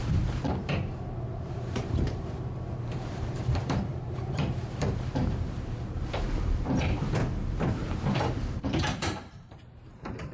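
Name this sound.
door handle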